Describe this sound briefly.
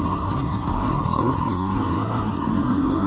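Motocross dirt bike engine at close range, revving up and falling back again and again as the rider works the throttle around the track.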